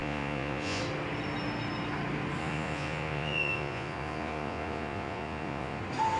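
MTR M-Train metro car standing at a station with a steady hum of its ventilation and onboard equipment. Near the end a two-tone door chime starts, alternating a higher and a lower note.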